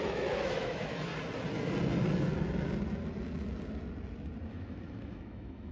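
Jet roar of four US Air Force Thunderbirds F-16 fighters passing overhead in formation. It is loud at first, the roar drops in pitch about one and a half seconds in, and then it fades steadily as the jets fly away.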